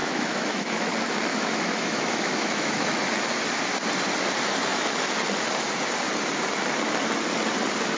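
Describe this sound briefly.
Heavy rain and floodwater: a steady, even hiss of water.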